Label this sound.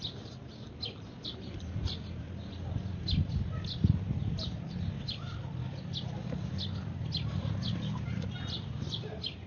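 bird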